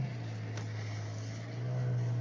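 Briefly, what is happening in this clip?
Outboard motor of an inflatable boat running steadily under way.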